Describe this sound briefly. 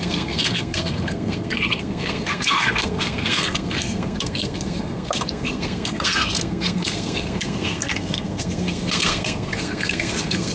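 Two people eating soft scrambled-egg breakfast bowls: irregular wet chewing and lip smacks, with short clicks and scrapes of spoons in paper cups, over a faint steady low hum.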